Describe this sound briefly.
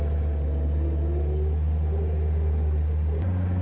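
Skid loader engine heard from inside the cab, running steadily at low speed.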